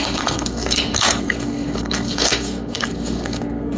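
Paper wrapper around a Mini Brands miniature crackling and crinkling as it is unfolded by hand, with a run of sharp crinkles, the loudest about a second in and again about two and a half seconds in, dying down near the end.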